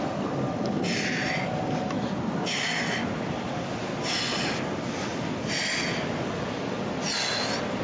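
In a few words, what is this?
breathing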